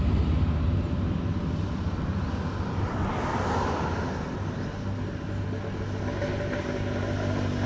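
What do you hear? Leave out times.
Road traffic.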